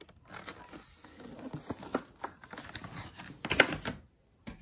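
A can opener's plastic blister pack being handled: light crinkling and small clicks, with a louder cluster of knocks and rustles just before four seconds in.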